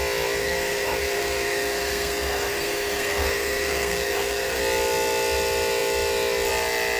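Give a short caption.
Electric dog-grooming clipper with a #10 blade running at a steady hum while it cuts fur around the tail.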